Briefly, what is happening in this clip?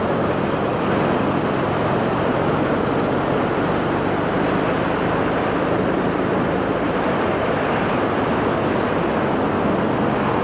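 Steady wind and road rush on a helmet-mounted lavalier mic while riding a Harley-Davidson Iron 883 Sportster at an even cruising speed. The bike's 883 cc air-cooled V-twin runs faint and steady underneath the wind.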